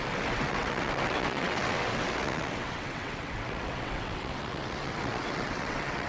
六塊厝, Tamsui Dist., New Taipei City - at the seaside
Sound of the waves
Zoom H2n MS+XY
New Taipei City, Tamsui District, 16 April 2016, ~07:00